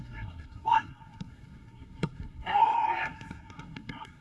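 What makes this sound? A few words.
football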